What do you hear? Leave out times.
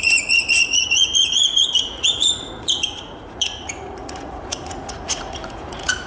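Ratchet wrench with a magnetic spark plug socket unscrewing the spark plugs of a Kia Ceed 1.4 GDI petrol engine. Scattered clicks of the pawl come first.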